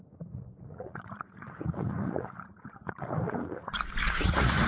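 Muffled underwater gurgling and bubbling as a person moves through harbour water. About four seconds in it gives way to loud splashing as the microphone breaks the surface.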